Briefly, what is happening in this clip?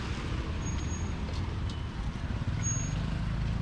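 Steady street traffic rumble of passing vehicle engines, with a couple of brief high squeaks.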